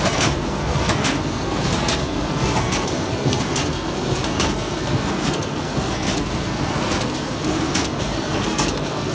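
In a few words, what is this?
die-cutting machine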